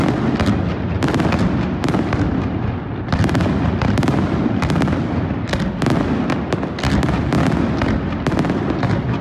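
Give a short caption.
Aerial fireworks shells bursting in a dense barrage.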